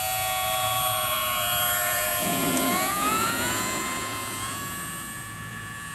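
Electric motor and propeller of a large RC PA-18 Super Cub model whining at low throttle, then rising in pitch about three seconds in as the power comes up, and holding at the higher pitch.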